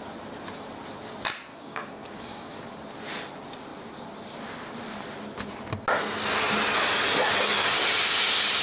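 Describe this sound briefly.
A few light clicks and knocks of plastic and metal parts being handled.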